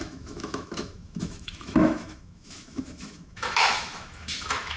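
Hand-handling noise in a woodworking shop: light knocks and clatter of wood and tools, with one sharp knock about two seconds in and brief scuffing sounds near the end.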